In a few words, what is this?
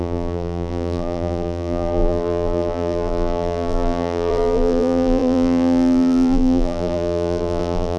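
car engine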